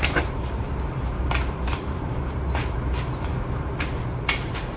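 A tarot deck being shuffled by hand: soft, irregular flicks and slaps of cards against each other, about a dozen over a few seconds.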